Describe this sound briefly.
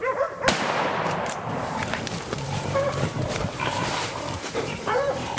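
Hunting dogs barking and baying in short repeated calls.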